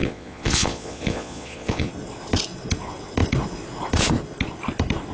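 Light irregular taps and clicks, several a second, with a few short scratchy strokes, the loudest about four seconds in: a pen or stylus writing numbers on a tablet surface.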